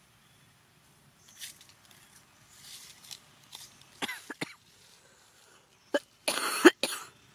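Monkeys making short calls: a couple of quick squeaks that fall in pitch about four seconds in, then a louder, noisy screech near the end.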